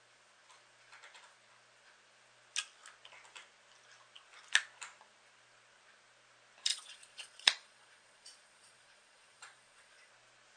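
Gum being chewed close to the microphone: a handful of sharp, irregular clicks and snaps, the loudest about four and a half and seven seconds in.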